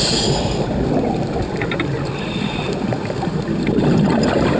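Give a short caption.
Scuba diver breathing through a regulator underwater.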